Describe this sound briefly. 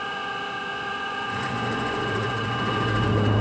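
Two light clicks.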